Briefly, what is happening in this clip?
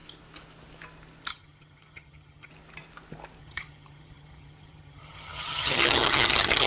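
Close-miked eating of cold bean-soup noodles: mouth chewing with small wet clicks and crunches.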